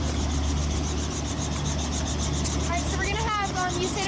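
Robinson R44 helicopter running on the helipad, its six-cylinder piston engine and rotor giving a steady low hum with a rapid, even beat. A voice speaks from about three seconds in.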